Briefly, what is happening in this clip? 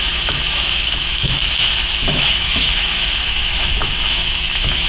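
Shredded chicken filling with tomato paste sizzling steadily in an aluminium pot on the hob while it is stirred, with scattered short scrapes and taps of the spoon against the pot.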